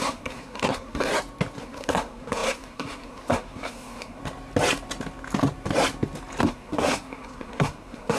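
Cardboard trading-card hobby boxes being picked up, slid and set down on a table: a string of short, irregular knocks and scrapes, about two a second.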